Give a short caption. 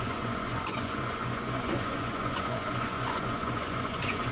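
Chayote and chicken simmering in a metal pan, a steady hiss, with a metal ladle clinking and scraping against the pan in short sharp knocks as the vegetables are stirred.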